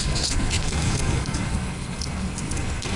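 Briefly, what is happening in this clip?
Miniature fried potato sticks being moved with chopsticks and tipped from a small dish onto a paper towel.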